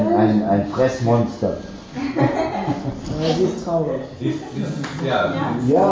Ein Bild macht durch, Der Kanal, Weisestr. - Ein Bild regt an, Der Kanal Weisestr. 59
Zwei Freunde malen ein Bild in 24 Stunden. Das Triptychon während der Entstehung. Die Maler stellen aus heute abend, 30. Januar im Kanal, Weisestr. 59, 20 Uhr
Deutschland, European Union